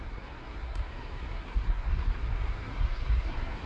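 Steady fan-like hiss over a low rumble, slowly growing louder, with a few faint clicks.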